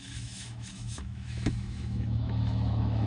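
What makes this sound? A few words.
vehicle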